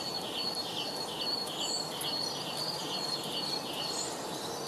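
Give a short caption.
Outdoor birdsong.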